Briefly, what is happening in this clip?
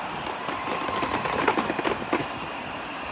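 Fireworks bursting from the Burj Khalifa in a dense, continuous barrage, a rumbling mass of rapid bangs and crackles.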